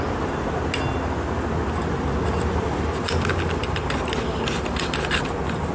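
Scattered light metallic clicks and clinks as a stack of clutch friction and pressure plates is worked down into the clutch housing of a Honda CD100 engine.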